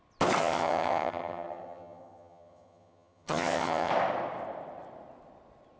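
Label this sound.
pistol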